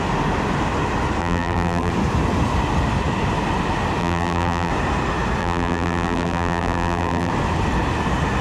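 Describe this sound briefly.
A long freight train of covered hopper wagons rolling past close by behind a Class 66 diesel locomotive: a steady, loud rumble and clatter of wheels on rail.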